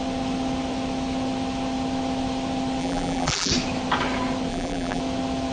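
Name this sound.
electric spark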